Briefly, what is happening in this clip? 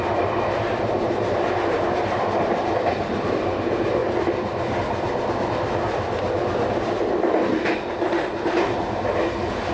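Amtrak Northeast Corridor Regional train running at speed, heard from inside its rear car: a steady rumble of wheels on rail under a constant hum.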